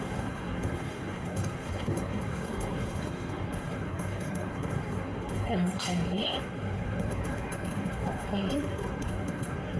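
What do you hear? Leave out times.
A hand squelching and mixing wet, marinated chicken pieces in a steel bowl, with small clinks of glass bangles against each other and against the bowl, over a steady background hiss.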